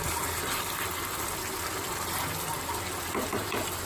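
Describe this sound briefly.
Chicken simmering in its own released juices in a nonstick wok, a steady bubbling hiss.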